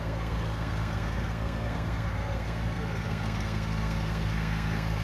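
Tractor engine running steadily at an even, low pitch, towing a barrel-train ride.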